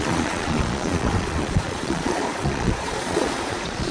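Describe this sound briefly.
Small wind-driven waves washing and breaking onto a sandy lake shore.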